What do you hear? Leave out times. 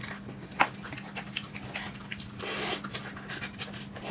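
Eating noises: chewing and the irregular small clicks and taps of chopsticks or utensils on dishes.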